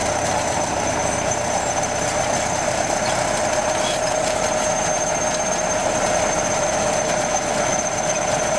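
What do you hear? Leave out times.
Crawler bulldozer running under load as it pushes earth.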